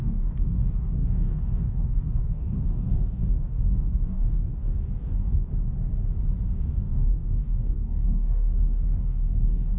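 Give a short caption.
Car driving on a snowy road: a steady, low rumble of engine and tyre noise, with faint scattered ticks over it.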